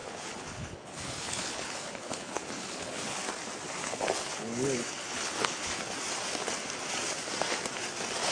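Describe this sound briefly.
Footsteps and rustling as someone walks through tall, dry weeds and brush, with many small crackles of stems and leaves and the swish of camouflage clothing.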